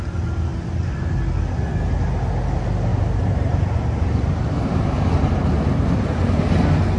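Steady low rumble of a vehicle engine running in the open, growing somewhat louder in the second half.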